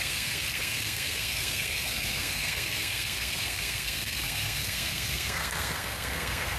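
Steady rushing and splashing of water from park fountains.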